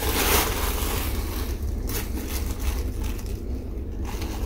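Rustling and squishing of a latex mask being turned over on a hand, in three short bursts, over a low steady rumble.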